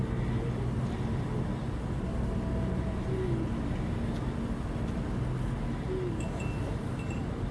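A steady low hum over a rumble, with a few short, faint falling sounds.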